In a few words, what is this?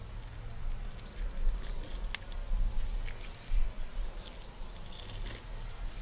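food peeling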